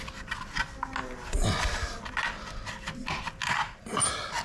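Scattered clicks, taps and knocks of a hand tool, bolts and the engine bash plate being handled as the plate is unbolted and worked free from under the motorcycle, with a heavier knock about one and a half seconds in.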